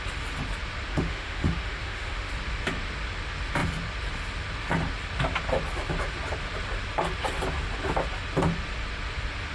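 A scatter of light taps, clicks and rubbing as gloved hands handle trading cards and a cardboard card box, with two sharper knocks near the end, over a steady low hum.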